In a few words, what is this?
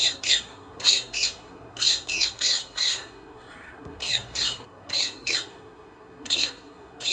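parakeet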